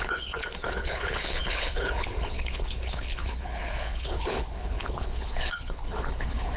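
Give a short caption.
Utensils clicking and clinking against cookware and dishes, many short sharp knocks in an uneven patter.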